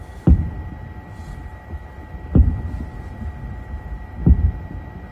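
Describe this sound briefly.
Distant fireworks shells bursting.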